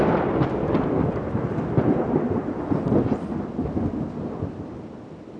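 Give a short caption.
Close thunderclap.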